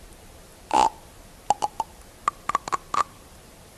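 A short breathy vocal sound, then a quick run of about ten tongue clicks and mouth pops, several with a hollow pitched ring.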